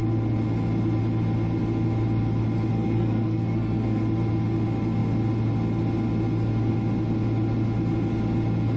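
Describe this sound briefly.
Boeing 767 jet engine heard inside the passenger cabin while the airliner climbs after takeoff. It is a loud, steady drone: a strong low hum with several fainter, steady higher tones over a rushing noise.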